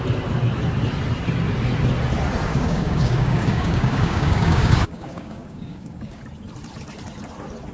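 Rushing floodwater churning, with a heavy low rumble. About four and a half seconds in, it cuts abruptly to a much quieter wash of water with faint trickling.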